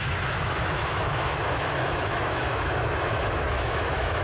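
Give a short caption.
Boeing 747-400's four jet engines just after touchdown. A falling whine comes first.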